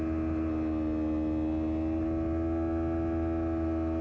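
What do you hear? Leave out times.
Stock Yamaha YZF-R3's parallel-twin engine running at steady part throttle, heard from the rider's seat.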